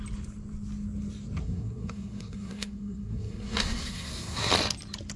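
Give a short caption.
A steady low motor hum runs throughout, with faint clicks as a spinning rod and reel are worked to retrieve a lure.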